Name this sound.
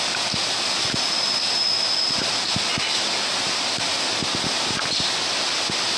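train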